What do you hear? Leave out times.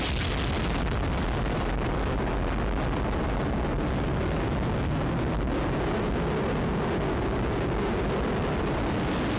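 Space Shuttle launch close to the pad: the main engines' start gives a steady rushing noise.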